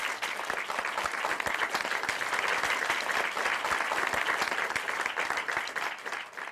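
An audience applauding, a steady dense patter of many hands clapping that fades out near the end.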